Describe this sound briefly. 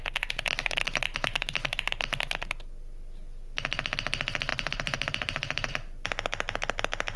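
Typing on a QK65 mechanical keyboard with lubed Gateron Oil King linear switches, an FR4 plate with PE foam, and double-shot ABS Cherry-profile keycaps.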